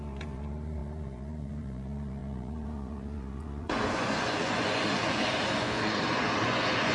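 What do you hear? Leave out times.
A light twin-piston aircraft's engines drone low and steady.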